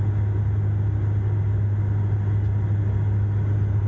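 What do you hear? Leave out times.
Steady drone of a Bombardier Q400 turboprop's engines and propellers inside the cabin: a loud, even hum with a strong deep tone, on approach with the landing gear down.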